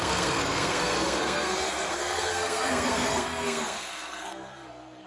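Two drag racing cars, one of them a Chevy Camaro, launching and running down the strip at full throttle. The engine pitch climbs, then the sound fades over the last two seconds as the cars pull away.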